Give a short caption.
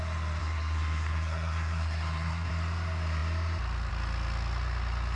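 Tractor engine running steadily under load, pulling a plough.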